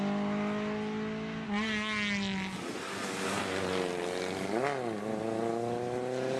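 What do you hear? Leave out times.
Renault Clio Williams rally car's four-cylinder engine revved hard, its pitch climbing and dropping sharply again and again through gear changes and lifts. Tyres squeal in the turns.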